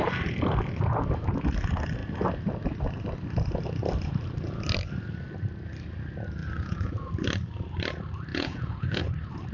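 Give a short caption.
Motorcycle engines running steadily in a group ride.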